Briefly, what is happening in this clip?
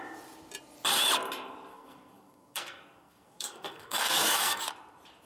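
Cordless drill with a socket bit spinning in several short bursts, backing out the nuts that hold a condenser fan motor to the unit's fan guard.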